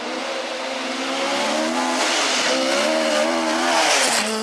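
Mk2 Ford Escort rally car approaching at speed and passing close by, its engine revving hard and climbing in pitch, loudest about four seconds in, then the revs dropping sharply near the end.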